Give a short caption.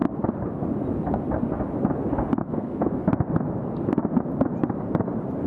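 A fireworks display heard from about 2 km away: aerial shells bursting one over another, so the booms and crackles run together into a continuous rumble. Distance muffles it, leaving little high end.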